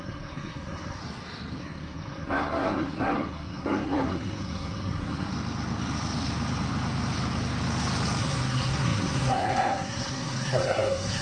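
Diesel freight locomotive approaching and passing with a low rumble that builds as it nears, while its multi-note air horn sounds three short blasts about two and a half seconds in and two more near the end.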